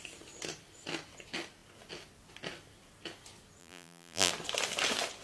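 Salted potato chips being bitten and chewed: a run of short, crisp crunches, with a louder, denser stretch of crunching about four seconds in.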